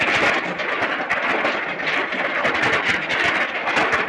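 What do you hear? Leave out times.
A machine running steadily and loudly, a continuous dense rattling din.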